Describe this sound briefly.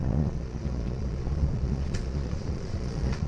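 Wind buffeting the microphone aboard a fishing vessel under way, over the low hum of the boat and the rush of sea water along the hull, with a few faint knocks.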